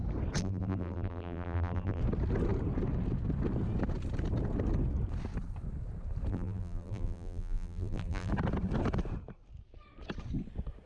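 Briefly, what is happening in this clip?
Wind buffeting an action camera's microphone over the steady rumble and rattle of a mountain bike running fast down a dirt singletrack, with several sharp knocks from bumps in the trail.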